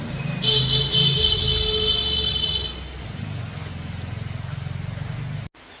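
A vehicle's engine running with a steady low rumble, with a high, thin tone over it from about a half to two and a half seconds in. The sound drops off abruptly near the end.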